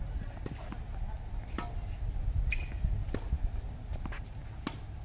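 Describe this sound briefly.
Tennis ball being struck by a racket and bouncing on a hard court in a rally.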